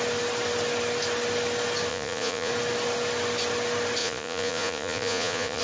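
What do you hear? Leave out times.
Sonic electric toothbrush buzzing steadily as it brushes: a constant hum over a steady hiss, with a few faint clicks.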